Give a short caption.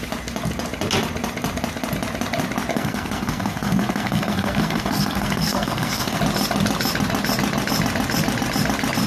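A few sharp knocks.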